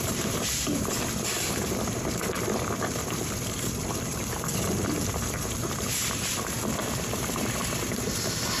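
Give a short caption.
Pot of fish broth at a rolling boil: steady bubbling with scattered sharper pops and clicks.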